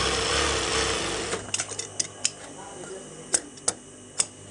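Sewing machine running briefly as it stitches a seam, stopping after about a second and a half. Several sharp clicks and taps follow as the cloth is handled and repositioned.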